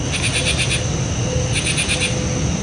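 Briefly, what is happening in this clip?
Night-time chorus of calling animals.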